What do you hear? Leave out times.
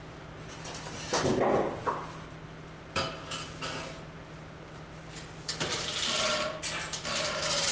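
Heavy steel locomotive truck parts being worked into place, heard as irregular clanks, knocks and scraping.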